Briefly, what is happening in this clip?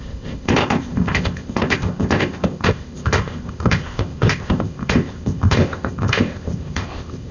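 Irregular, faint plastic clicks and clacks from a Play-Doh snow globe playset being pressed and twisted by hand as it pushes dough through and chops it into bits.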